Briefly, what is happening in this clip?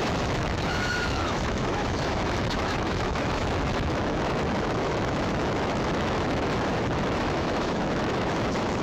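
Moving boat: loud, steady wind noise on the microphone mixed with the boat's engine, without a break.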